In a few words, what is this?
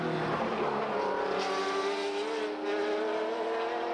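race car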